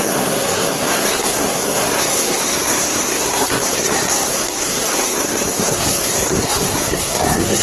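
Steady wind noise buffeting the microphone outdoors, with a few faint ticks and rustles.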